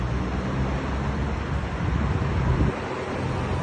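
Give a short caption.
Road traffic on a city street.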